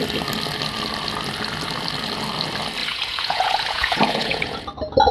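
Water running from a bathroom sink mixer tap into the basin, a steady rush that changes as hands are rinsed under it, then dies away about four and a half seconds in. A brief, much louder sound follows near the end.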